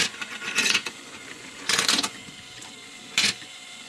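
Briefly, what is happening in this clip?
Glass marbles rolling through a plastic marble run, clicking and clattering over and over as they run down the tracks and spirals and drop into the catch bowl, over the steady hum of the run's motorized elevator lift.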